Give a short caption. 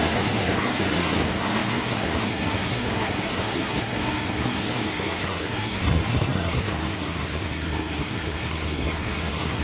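Ocean surf breaking on the beach below, heard as a steady wash of noise.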